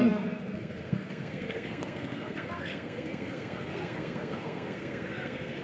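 A man's voice finishes a word over the loudspeaker, then steady outdoor background noise with faint scattered distant voices, typical of the crowd at a football ground. A single sharp knock comes about a second in.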